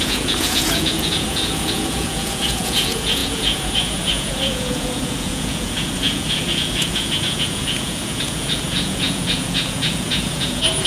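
Outdoor ambience: runs of short, quick high chirps over a steady high-pitched drone and a low rumble.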